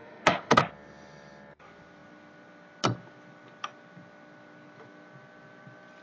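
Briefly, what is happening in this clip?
Steady electrical hum from the repair bench, with a few sharp knocks and taps as the board and tools are handled.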